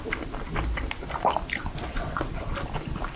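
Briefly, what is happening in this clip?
Close-miked biting and chewing of a skin-on sausage, its casing crunching between the teeth in many short clicks.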